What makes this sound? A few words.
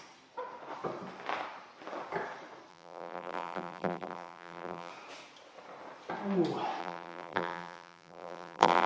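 breathing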